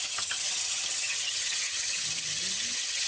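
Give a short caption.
Spices frying in hot oil in a pan.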